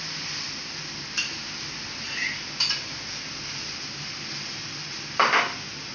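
Steady background hum of a working restaurant kitchen, with a few light clinks of utensils and dishes and a louder clatter near the end.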